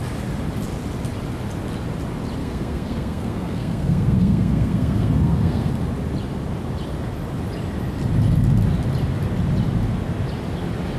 敦安公園, 大安區, Taipei City - Thunder sound
in the Park, Thunder sound
Zoom H2n MS+XY